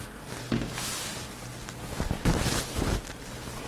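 Large sheet of quilt batting being handled and spread over a table: soft rustling with a few bumps, the loudest about two and a half seconds in.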